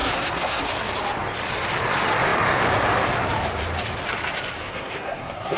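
Sandpaper rubbed by hand over plastic scooter body panels: a continuous scratchy rubbing made of quick repeated strokes, sanding down the old finish ahead of a repaint.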